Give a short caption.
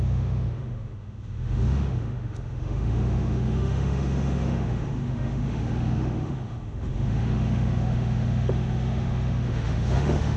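Off-road SUV engine running at low crawling speed over trail rocks, rising and falling with the throttle.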